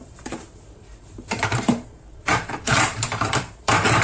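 Handling noise: a run of sharp clicks and knocks of hard plastic, faint at first and busier and louder in the second half, as a capsule coffee machine's plastic pod adapter and a paper coffee pad are handled.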